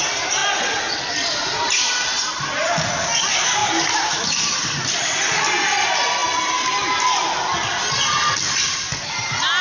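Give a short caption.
Live volleyball play in a reverberant sports hall: players shouting and calling through the rallies, the ball struck with sharp knocks, and a few short shoe squeaks on the court floor.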